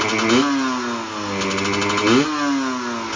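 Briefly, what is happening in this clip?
Motorcycle engine being revved in repeated throttle blips.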